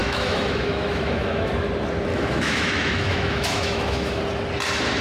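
Ball hockey play: three sharp clacks of stick and plastic ball, about a second apart in the second half, over a steady hum.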